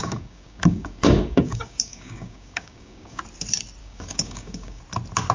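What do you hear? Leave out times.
Irregular plastic clicks, taps and scrapes of a small screwdriver and fingers working at the wiring connector and its locking tab on a VW Passat B6 window motor's control module.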